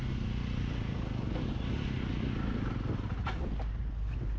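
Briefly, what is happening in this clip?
Motorcycle engine running at low speed while riding over a rough, rocky dirt track.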